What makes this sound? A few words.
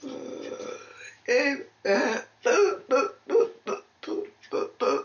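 voice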